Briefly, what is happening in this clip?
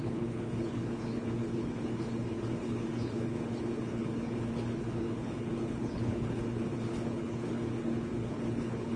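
Steady low machine hum at an even level, with faint short high ticks now and then.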